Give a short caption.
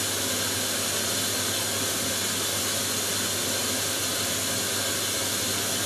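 Hoover Dynamic Next washing machine filling with water for its last rinse.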